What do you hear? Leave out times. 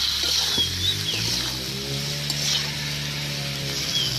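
Fish pieces sizzling steadily in hot oil in a large metal kadai, while a metal spatula stirs them and clicks and scrapes against the pan several times.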